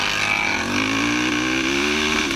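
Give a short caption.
Racing ATV engine revving hard and easing off again and again, its pitch climbing and dropping as it accelerates and backs off. A few sharp knocks come in the later part.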